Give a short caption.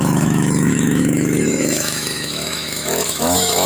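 Two-stroke petrol brush cutter catching on the pull-start and running fast.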